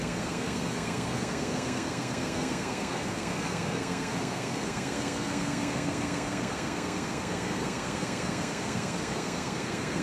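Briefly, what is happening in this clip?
Airbus A320 airliner's jet engines on final approach.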